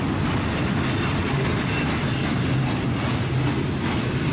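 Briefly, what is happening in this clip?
Freight train cars rolling past close by, with a steady rumble and wheel clatter.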